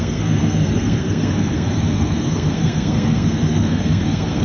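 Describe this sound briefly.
Grain augers running steadily, with shelled corn pouring.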